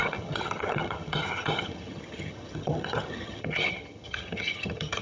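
Metal spoon stirring rice flour and water into a thick paste in a small ceramic bowl, clinking and scraping against the bowl in irregular light clicks.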